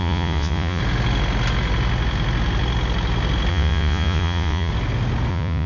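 Semi-truck's diesel engine running steadily, a low, even drone, with a few faint ticks.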